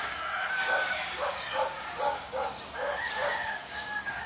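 A dog barking repeatedly in short high yips, about three a second.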